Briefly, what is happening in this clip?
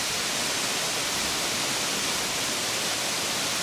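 Llanos de Cortés waterfall: a steady, even rush of water falling over a rock ledge into a pool.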